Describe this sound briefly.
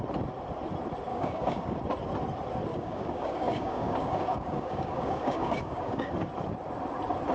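Narrow-gauge (2 ft) passenger coaches running along the line, their wheels clicking irregularly over rail joints above a steady rumble of the moving train.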